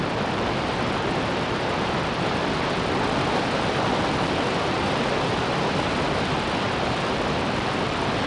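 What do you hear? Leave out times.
Open-cockpit Clubman racing car at speed: a steady, loud rush of wind buffeting the onboard camera microphone, with the car's engine running underneath.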